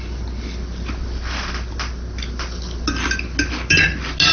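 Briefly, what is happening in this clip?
Cutlery clinking and scraping on plates during a meal: faint scattered taps.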